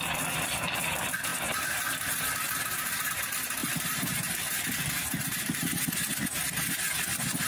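Many glass marbles rolling down a carved wooden HABA wave track, a steady rattling rumble with many small clicks of marble on marble and wood.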